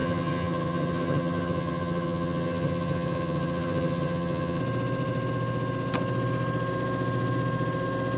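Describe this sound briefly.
JFJ Easy Pro disc repair machine's motor running steadily at speed just after being switched on, a constant hum with a steady whine over it.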